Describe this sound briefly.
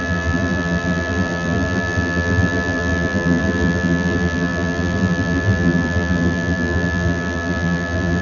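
Helicopter running in steady flight, heard from inside the cabin: a constant low drone of rotor and engine with a few steady high tones over it.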